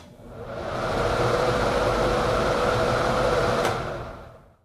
Bathroom Exhaust Fan